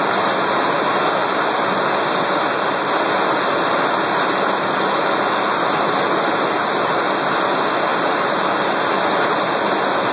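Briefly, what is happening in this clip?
A creek in flood after heavy rain: muddy whitewater rushing over rocks in a steady, unbroken rush.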